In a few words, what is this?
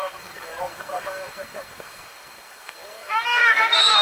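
crowd shouting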